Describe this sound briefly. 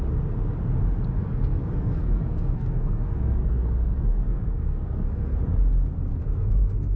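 Cupra Formentor 310 heard from inside the cabin at speed: a loud, steady low rumble of engine, tyres and wind.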